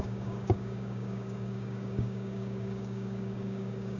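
Steady low hum with a few light clicks, the sharpest about a second in, from a small screwdriver driving a screw into the plastic back case of a GPS unit.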